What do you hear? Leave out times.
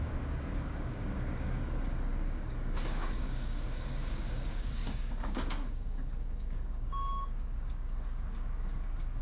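City bus heard from inside the cabin, its engine running with a steady low drone and loose rattles and clicks.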